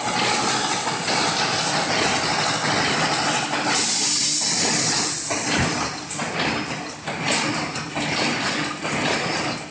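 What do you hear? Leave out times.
Corrugated partition assembler machine running: motors and mechanism clattering with repeated short knocks.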